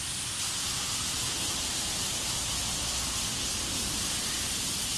瑞豐村, Luye Township - Cicadas sound
Cicadas sound, Birdsong, Traffic Sound, In the woods
Zoom H2n MS+ XY
Luye Township, Taitung County, Taiwan, 7 September